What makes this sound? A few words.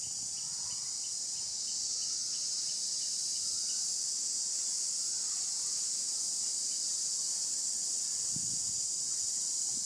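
insects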